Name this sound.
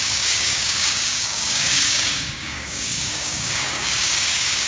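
hiss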